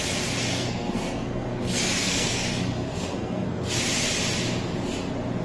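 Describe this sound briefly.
Concarril NM-79 metro train standing at the platform.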